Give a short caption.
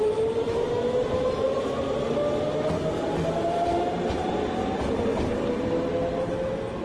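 Tobu 100 series Spacia electric train moving past with clicking wheels and brief high wheel squeals.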